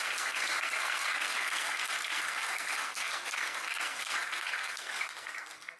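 Audience applauding, a dense even patter of many hands clapping, fading away near the end and then cutting off to silence.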